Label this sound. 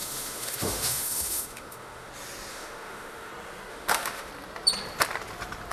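water tap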